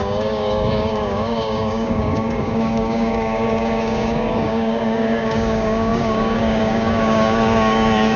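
Racing powerboat outboard engine running at high revs, a steady high-pitched drone that holds one pitch and gets a little louder near the end.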